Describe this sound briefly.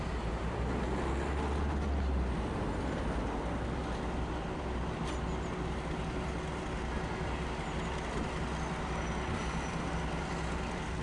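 Class 42 Warship diesel-hydraulic locomotive running steadily as it approaches at low speed.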